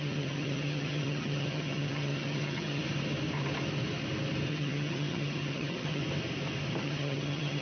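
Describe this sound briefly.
Steady rush of air over the canopy inside the cockpit of an ASK-21 two-seat glider in flight, with a low hum under the hiss.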